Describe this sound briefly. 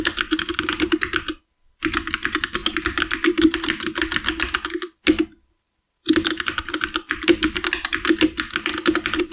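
Typing on a GMMK TKL mechanical keyboard with Gateron Red linear switches.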